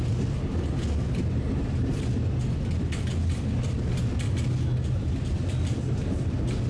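Tram running along a street track, heard from inside at the front: a steady low rumble of the running gear, with a few light clicks around the middle and near the end.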